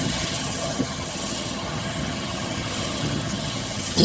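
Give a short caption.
Schweizer 300 light piston helicopter running on the ground, its engine and rotor turning steadily before take-off.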